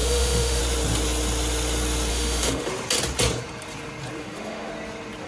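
Industrial lockstitch sewing machine running steadily for nearly three seconds as it stitches a waistcoat pocket piece, then stopping; two sharp clicks follow shortly after it stops.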